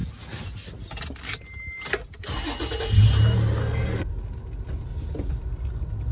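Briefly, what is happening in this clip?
Keys jangling and clicking as a car door is unlocked and opened.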